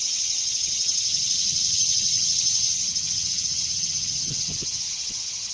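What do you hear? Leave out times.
A bumblebee buzzing low as it forages over the flowers.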